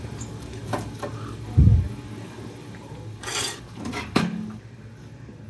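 Dishes and cutlery clinking and clattering in scattered knocks, with a dull thump about one and a half seconds in and a short burst of clatter a little past halfway.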